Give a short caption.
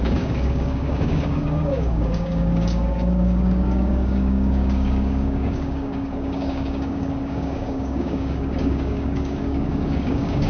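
Cabin sound of a 2008 Hyundai New Super AeroCity low-floor city bus under way, heard at the rear exit door: a steady engine drone over low road rumble.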